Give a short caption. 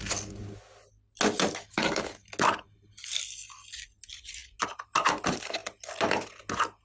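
Hands handling small plastic clay containers and a glitter jar: an irregular run of short clicks, crackles and taps of plastic, with brief pauses between them.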